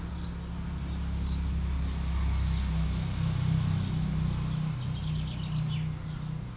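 Low, steady rumble of a vehicle engine that swells about two and a half to three and a half seconds in and then eases, with small birds chirping faintly and briefly, including a quick run of chirps near the end.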